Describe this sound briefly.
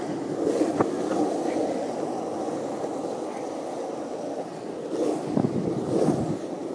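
Skateboard wheels rolling along a wet street: a steady rumble broken by occasional sharp knocks.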